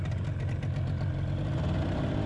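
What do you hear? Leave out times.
Boat engine running steadily.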